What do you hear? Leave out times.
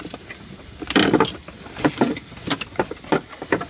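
Irregular clicks, knocks and light rattles of hands and a screwdriver fitting a Bosch ABS hydraulic unit back into its bracket and seating its clips on the rubber grommets. The knocks come singly and in small clusters.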